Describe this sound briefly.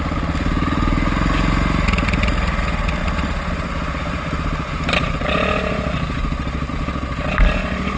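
Dirt bike engine running as the bike is ridden along a trail.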